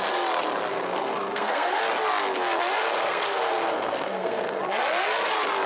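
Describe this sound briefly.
Car engine revving hard over and over, its pitch climbing and dropping in quick repeated sweeps, with a constant loud noisy wash underneath.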